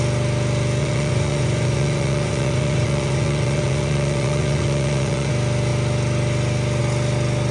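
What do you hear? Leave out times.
Engine of a mobile calf milk feeder running steadily, a constant low hum.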